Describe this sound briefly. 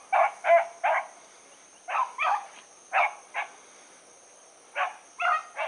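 A pack of rabbit hounds baying as they run a rabbit's track.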